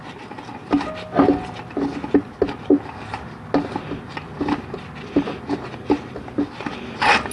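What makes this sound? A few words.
ratchet wrench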